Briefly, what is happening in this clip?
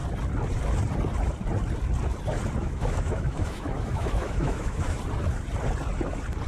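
Steady wind buffeting the microphone over water lapping and splashing against the hull of a fishing kayak on open sea.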